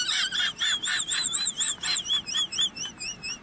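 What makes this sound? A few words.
chirping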